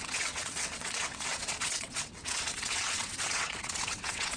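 Clear plastic packaging bag crinkling and rustling, in irregular bursts, as small parts are worked out of it by hand.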